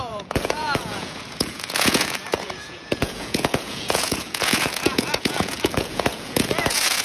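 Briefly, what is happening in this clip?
Aerial fireworks going off in rapid succession: many sharp bangs and pops of bursting shells, with stretches of hiss between them.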